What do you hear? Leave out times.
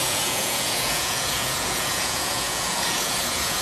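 Aerosol can of carburettor cleaner spraying through its straw in one long, steady hiss, washing oil off a rear differential housing.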